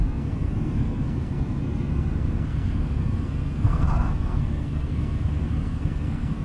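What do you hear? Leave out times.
Steady low rumble of road and engine noise inside a moving car's cabin, broken by a few brief knocks.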